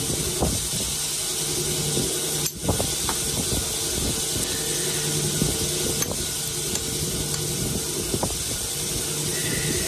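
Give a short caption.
A rock saw running steadily: a constant hiss over a low hum. A few sharp clicks of stone being knapped sound now and then.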